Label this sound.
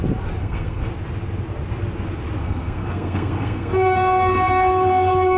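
train horn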